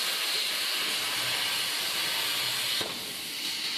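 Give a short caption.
CNC plasma cutter's arc hissing steadily as it cuts steel plate.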